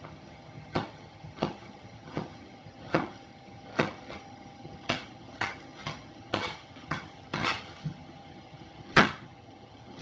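Kitchen knife chopping potatoes into cubes on a cutting board: irregular sharp knocks of the blade striking the board, about one to two a second, with two louder strikes near the end.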